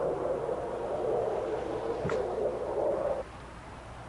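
A golf club chipping a ball out of deep greenside grass: one sharp click a little past halfway. Under it a steady rushing noise that cuts off abruptly near the end.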